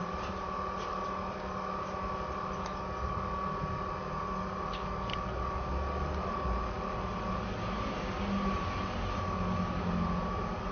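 Steady machine hum with a constant high whine, and a few faint clicks over it.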